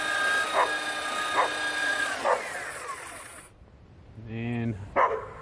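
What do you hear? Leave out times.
Corded belt sander running in four separate bursts as it bevels the top edges of wooden fence posts.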